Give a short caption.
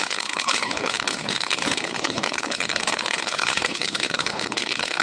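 Fireworks crackling and popping without a break: a dense stream of small pops with a hiss behind it, and no single big bang standing out.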